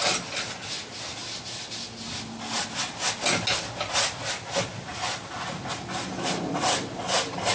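Flat paintbrush brushing acrylic paint onto a stretched canvas: short strokes, a few each second, the loudest about three seconds in.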